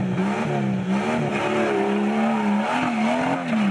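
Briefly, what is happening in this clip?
Off-road 4x4's engine revving hard under load while climbing a steep dirt slope, the revs rising and falling over and over.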